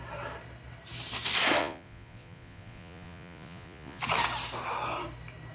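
A man blowing out hard through his mouth while flexing, twice, each breath a loud hiss lasting most of a second, over a steady low hum.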